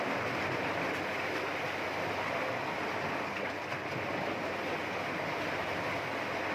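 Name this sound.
sea waves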